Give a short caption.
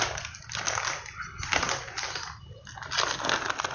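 Plastic cat-food bag crinkling and rustling as it is handled, in a string of irregular bursts.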